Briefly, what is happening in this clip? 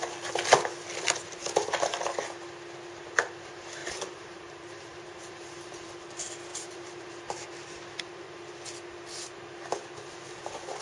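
A cat rummaging with paws and nose in small paper boxes for hidden treats: irregular bursts of rustling and scraping.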